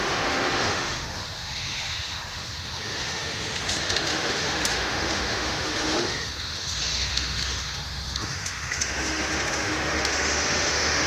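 Water from a small fountain pump's jet splashing and trickling back into a shallow cement pond. The splashing fades and comes back twice as the jet's strength changes.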